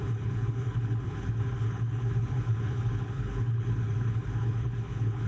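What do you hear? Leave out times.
Loud, steady cockpit noise of an Aero L-29 Delfín jet trainer climbing out after take-off: its Motorlet M-701 turbojet and rushing air, under a strong, even low hum.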